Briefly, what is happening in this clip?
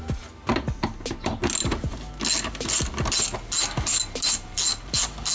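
Hand ratchet turning a hex bit on a long extension to loosen an engine-cover fastener. Its pawl clicks on each return swing.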